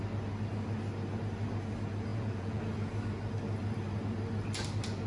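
Steady low hum of commercial kitchen machinery, with two short clicks about four and a half seconds in.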